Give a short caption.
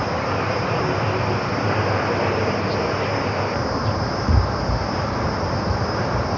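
Steady outdoor background noise: a low rumble under a constant high-pitched hiss.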